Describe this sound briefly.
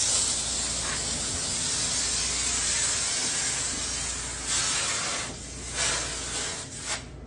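Compressed-air foamer gun (GP-5000 Grease Police foamer) spraying foam degreaser: a loud steady hiss.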